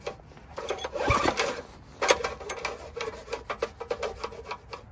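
Briggs & Stratton 6 hp Intek engine being turned over slowly by hand on its recoil starter rope, the rope and starter mechanism giving runs of rapid rattling clicks in several bursts. The engine is not running; its crankshaft has just been freed from rust with penetrating oil and turns smoothly with a little compression.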